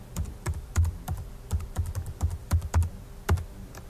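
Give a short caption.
Computer keyboard being typed on: an uneven run of clicking keystrokes with short pauses between bursts.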